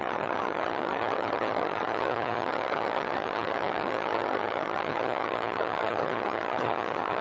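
Steady rushing of a fast mountain river running over rocks.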